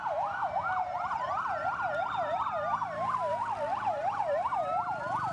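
Fire engine sirens: one in a fast yelp, rising and falling about three times a second, over a second siren in a slow wail that falls and then rises again.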